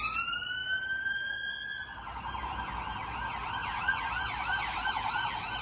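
Police vehicle siren: a slow wail climbing in pitch for about two seconds, then switching to a fast yelp that keeps repeating.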